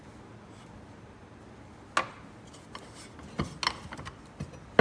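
Metal parts of a snowmobile drive clutch being handled and set down: one sharp clink a little over two seconds in, then a few lighter knocks and taps.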